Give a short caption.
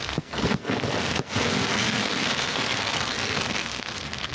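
Fireworks display: shells bursting with sharp bangs at irregular intervals, often in quick pairs, over a dense, unbroken crackling noise.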